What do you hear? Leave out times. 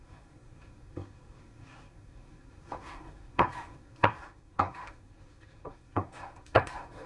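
Large kitchen knife chopping beet leaves and spring onion on a wooden cutting board: irregular sharp knocks of the blade on the board. It starts with a few single chops, runs into a quick stretch of chopping.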